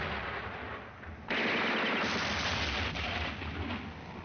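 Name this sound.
gunfire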